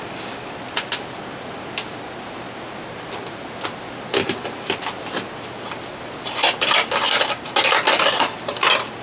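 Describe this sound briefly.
A deck of tarot cards handled and shuffled by hand.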